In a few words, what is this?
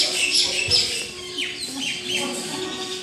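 bird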